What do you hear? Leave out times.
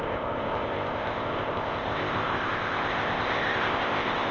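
Steady loud rush of wind and road noise on a bike-mounted camera's microphone as an e-bike rides along the road.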